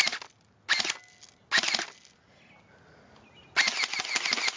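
Electric airsoft rifle firing on semi-auto: three single shots a little under a second apart, then a quick string of shots lasting about a second near the end.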